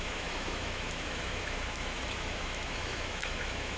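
A metal spoon clicking faintly in a plastic yogurt cup, with one sharper click about three and a half seconds in, over a steady low hum of room noise.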